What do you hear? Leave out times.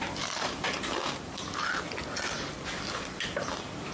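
Close-miked eating sounds: crisp pork rinds being chewed with crackly crunches, mixed with clicks of a metal spoon against a ceramic bowl as chili paste is scooped.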